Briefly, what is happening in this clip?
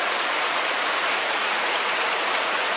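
Shallow mountain river running over rocks in small rapids: a steady, even rush of water.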